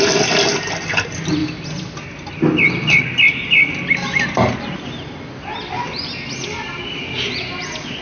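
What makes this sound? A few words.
kitchen sounds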